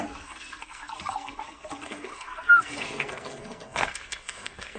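Water running steadily, with a knock just after the start, another about four seconds in, and one short, high squeak about halfway through.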